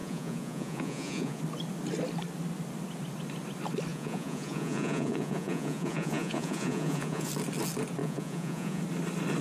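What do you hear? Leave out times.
Close handling noise: irregular rustling and scraping as the spinning rod and reel are handled and tussock grass brushes near the microphone.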